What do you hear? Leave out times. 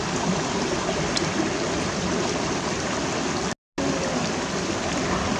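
Stream water running over rocks, a steady rushing.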